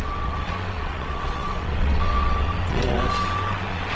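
Reversing alarm on a large vehicle beeping about once a second, each beep about half a second long and one steady pitch. A diesel engine's low rumble runs underneath and swells about two seconds in.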